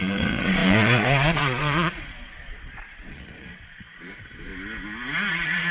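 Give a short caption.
Motocross dirt bike engines revving up and down through the gears as they ride the track.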